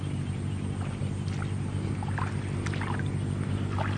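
A steady low mechanical hum, with faint short splashes of feet wading through shallow water in a flooded field.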